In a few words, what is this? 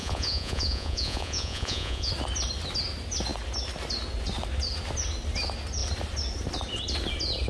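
bird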